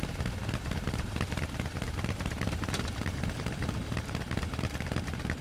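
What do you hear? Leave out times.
Harley-Davidson Forty-Eight's 1200 cc air-cooled V-twin running steadily through Vance & Hines aftermarket exhaust pipes. It gives a fast, even train of sharp exhaust pulses with no revving up or down.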